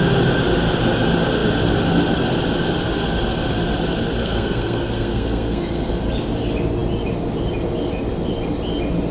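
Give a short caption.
JR E231-0 series electric commuter train pulling into the platform and braking to a stop.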